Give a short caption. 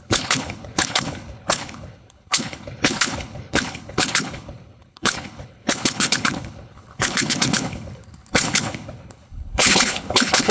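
PSA Sabre AR-15 rifle firing in quick strings of several shots, with short pauses between strings.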